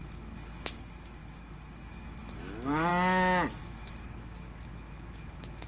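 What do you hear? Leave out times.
A calf moos.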